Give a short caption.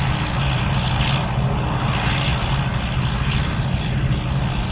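2004 John Deere 6520L's diesel engine running steadily under load as it pulls a round baler through windrowed hay.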